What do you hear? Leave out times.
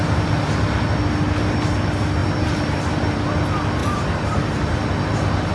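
Steady low engine rumble.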